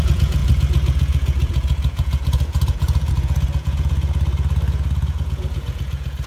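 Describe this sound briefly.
Zündapp motorcycle with sidecar riding off.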